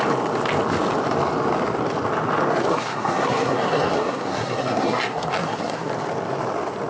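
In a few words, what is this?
skateboard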